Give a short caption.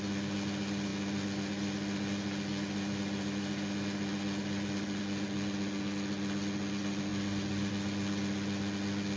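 Metal lathe running steadily with a boring bar in the bore of the spinning brass fitting, boring out the hole: a steady machine hum that does not change.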